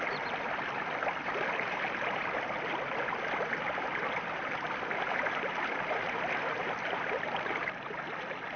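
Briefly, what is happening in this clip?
Steady rush of running water, like a stream flowing.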